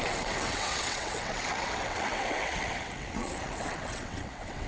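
Small waves washing over the sandy shallows, with wind rumbling on the microphone. A brief splash about half a second in as the hooked stingray thrashes at the surface.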